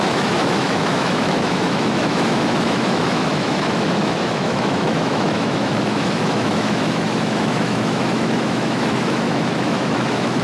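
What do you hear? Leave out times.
Motorcycle running steadily at speed, its engine note under a loud, steady rush of wind on the microphone.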